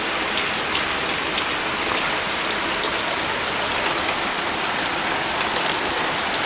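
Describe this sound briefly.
Steady hiss of heavy rain mixed with the rush of floodwater running down into a deep ditch, with scattered taps of drops on top.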